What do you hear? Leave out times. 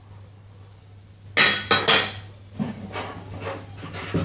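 Lengths of aluminium extrusion clanking against each other as they are handled and set down on a stack.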